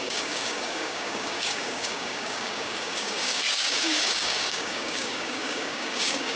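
Footsteps crunching through dry leaf litter, with short crisp rustles and a loudest crunch about three and a half seconds in, over a steady hiss.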